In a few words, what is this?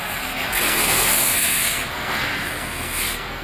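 sheet metal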